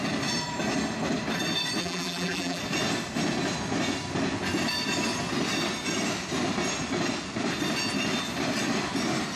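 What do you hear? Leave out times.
Freight train cars (flatcars, covered hoppers and tank cars) rolling past close by: a steady rumble with continuous clickety-clack of steel wheels over the rail joints and crossing tracks. Thin, high wheel squeal rises and fades at times over the rumble.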